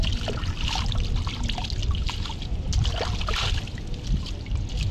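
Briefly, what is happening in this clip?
Shallow muddy water sloshing and trickling as hands stir it and pull clumps of waterweed out of it, water dripping back off the weeds in irregular splashes.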